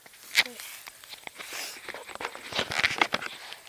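Handling noise on the recording iPod: irregular clicks, knocks and rustling as the device is gripped and moved by hand, with one sharp click about half a second in and a denser run of knocks near the three-second mark.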